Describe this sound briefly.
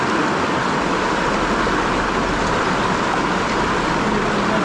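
River water rushing steadily over rocks, with a few light ticks of a knife cutting carrots on a wooden board.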